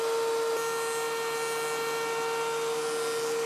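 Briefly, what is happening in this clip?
DeWalt two-speed benchtop thickness planer running with its dust-collection hose, a steady machine whine as pine boards are planed down toward half-inch thickness.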